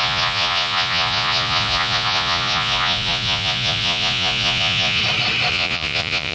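H0-scale model steam locomotive running on the layout's track, with a rapid, even ticking over a steady hum.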